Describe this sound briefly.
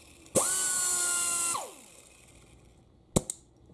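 Central Pneumatic 1/4" angle air die grinder running free with a steady high whine and loud hissing air exhaust.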